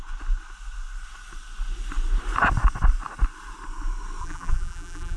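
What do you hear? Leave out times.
Wind rumbling on the microphone.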